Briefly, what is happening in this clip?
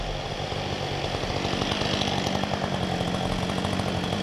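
Chainsaw running at full throttle in a cut, its pitch holding high.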